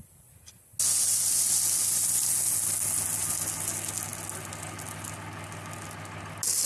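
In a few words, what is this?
gravel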